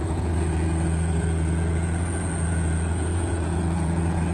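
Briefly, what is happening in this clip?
Crawler rice combine harvesters running at work in the rice, a steady, loud engine-and-machinery drone with a strong low hum.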